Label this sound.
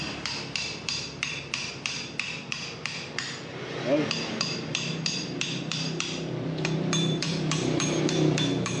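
hammer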